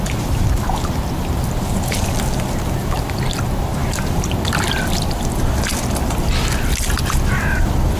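Shallow muddy water sloshing and splashing as a person moves in it barefoot, with scattered wet clicks over a steady low rumble.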